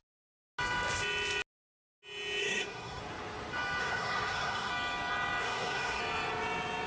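Car horn honking: two short blasts that cut off sharply, then a long held blast from about two and a half seconds in over street noise.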